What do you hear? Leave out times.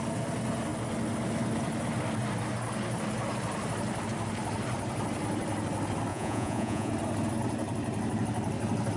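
Pro street Chevy Vega's engine idling, loud and steady.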